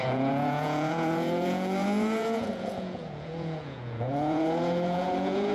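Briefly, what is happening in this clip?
Citroën C2 R2 rally car's four-cylinder engine driven hard. The revs climb and drop sharply again and again as the car accelerates, shifts and lifts for corners.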